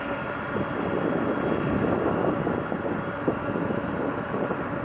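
Jet engines of a line of KC-135 Stratotankers taxiing: a steady, even engine noise with a faint steady whine.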